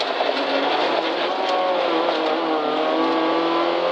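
Toyota Corolla rally car's engine heard from inside the cabin, driving at speed over road noise, its revs falling slowly through the middle of the stretch, with a few sharp ticks.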